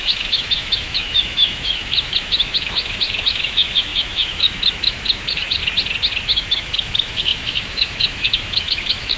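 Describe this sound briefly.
Bird calling in a continuous, rapid chattering trill of high notes that swells and eases in strength without a break.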